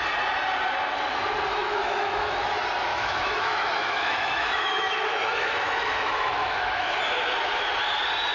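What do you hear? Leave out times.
Busy indoor arena crowd at a wrestling bout: many overlapping voices and shouts, steady throughout.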